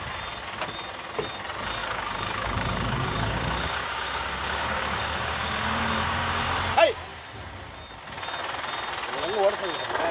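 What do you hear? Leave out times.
A vehicle's engine and road noise heard from inside the cabin, building up steadily.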